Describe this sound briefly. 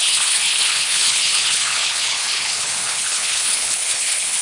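Athearn N scale model trains running around a small oval track: a steady, high whirring hiss of the small motors and wheels on the rails, swelling several times as the trains pass close by.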